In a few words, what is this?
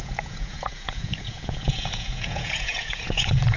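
underwater water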